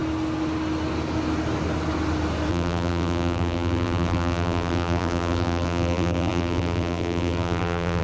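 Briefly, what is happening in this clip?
Road traffic passing close by.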